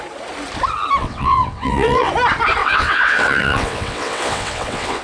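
Children shrieking and shouting while playing in a swimming pool, with water splashing as one jumps in about three and a half seconds in.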